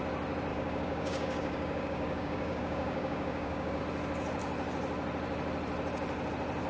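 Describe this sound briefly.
A steady, unchanging motor hum like an idling engine, with a few faint, light clicks scattered through it.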